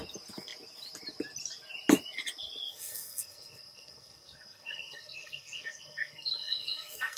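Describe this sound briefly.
Outdoor ambience: a steady, high-pitched insect drone with scattered bird chirps. A few sharp clicks and knocks cut through.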